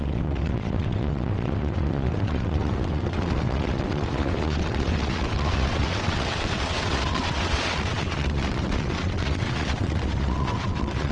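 Tornado wind hitting the microphone: a loud, steady rushing noise with a deep rumble underneath.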